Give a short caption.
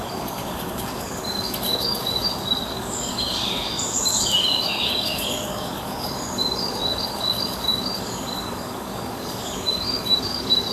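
Small songbirds chirping and singing throughout, including quick runs of rapidly repeated high notes, over a steady low background hum.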